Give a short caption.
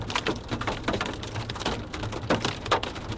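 Large hailstones, golf-ball to tennis-ball sized, pelting a moving vehicle's roof in a continuous, irregular clatter of hard hits mixed with heavy rain, over a steady low hum.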